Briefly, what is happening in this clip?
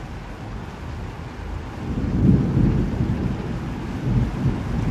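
Steady rain fading in, with several low rolls of thunder breaking through it.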